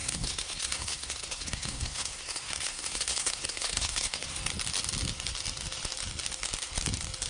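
Electric welding arc crackling and sizzling steadily, a dense spatter of fine pops and clicks.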